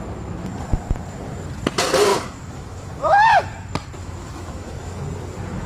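Skateboard clacks and knocks on concrete, with a short scraping rush about one and a half seconds in. Just after it comes a short shout from a person, the loudest sound here, rising then falling in pitch.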